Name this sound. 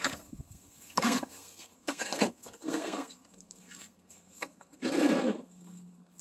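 snow shovel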